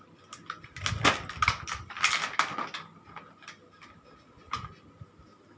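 Paper and plastic packaging rustling and crinkling as a child handles and pulls apart gift wrapping: a quick run of sharp crackles and clicks, busiest in the first half, thinning to a few scattered ones.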